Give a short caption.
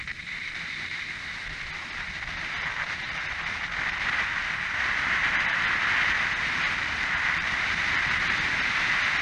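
Kawasaki Ninja parallel-twin sportbike at speed, heard from an onboard camera: heavy wind rush over the microphone with the engine running underneath.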